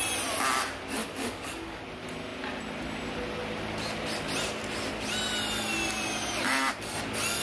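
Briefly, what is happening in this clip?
A cordless drill driving screws in short stop-start runs, its whine rising and falling with the trigger, with a few knocks between.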